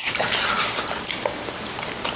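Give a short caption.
A baby mouthing and chewing a piece of challah: soft, scattered wet mouth clicks and smacks.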